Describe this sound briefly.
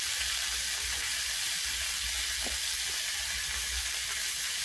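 Thin-sliced pork belly sizzling steadily in a cast-iron pan, with a few light clicks scattered through the sizzle.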